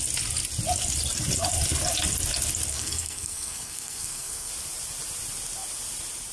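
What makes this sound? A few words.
frying pan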